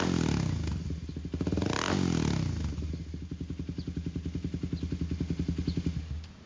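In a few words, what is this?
motorcycle engine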